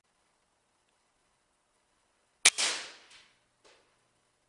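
A single sharp shot from a PCP air rifle about two and a half seconds in, with a short fading tail, then a much fainter knock about a second later.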